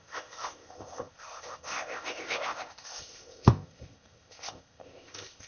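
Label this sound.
paper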